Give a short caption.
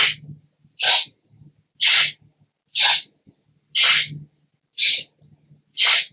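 Kapalabhati breathing.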